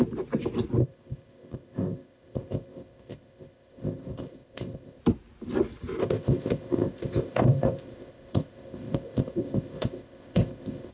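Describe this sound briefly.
Small plastic and metal parts of a cordless drill's brush-holder plate being handled and pressed into place: irregular light clicks, taps and rustles.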